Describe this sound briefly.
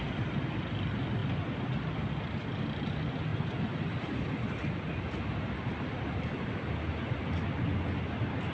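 Steady city road traffic noise, with cars and other motor vehicles driving along the street.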